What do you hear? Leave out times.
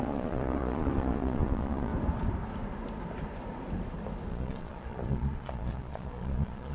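Wind buffeting a handlebar-mounted action camera's microphone on a moving bicycle, over a steady rumble of the ride along the street.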